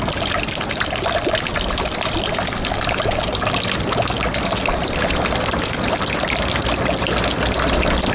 zürich 8 - zolliker-/ecke altenhofstrasse, brunnen
zolliker-/ecke altenhof-strasse
13 October 2009